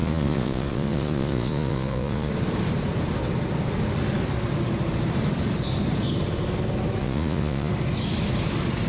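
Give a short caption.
Go-kart engines running steadily, their pitch rising now and then, with a few short high squeaks scattered through.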